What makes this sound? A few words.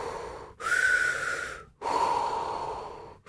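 breathing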